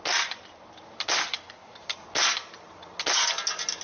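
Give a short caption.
Crosman C11 CO2 semi-automatic BB pistol fired about twenty times in a steady string of sharp pops.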